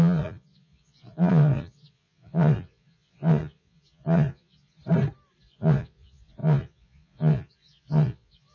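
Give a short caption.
Asiatic lion roaring: two long full roars.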